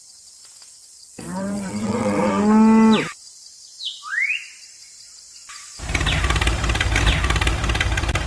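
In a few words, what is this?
tractor engine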